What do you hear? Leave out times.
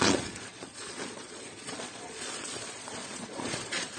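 Plastic courier mailer and bubble wrap being torn open and crumpled by hand.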